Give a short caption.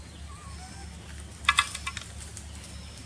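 Sharp clicks or taps over a steady low hum.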